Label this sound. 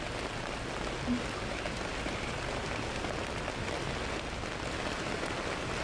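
rain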